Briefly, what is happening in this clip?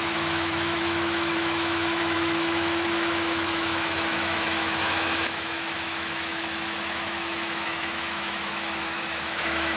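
Heavy diesel engines of a loaded logging truck and the crawler bulldozer pushing it, running steadily under load with a constant droning tone.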